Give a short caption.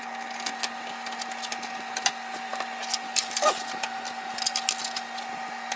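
Clicks, rattles and a few short squeaks of a sheet-metal refrigerator cover panel being handled and worked back into place.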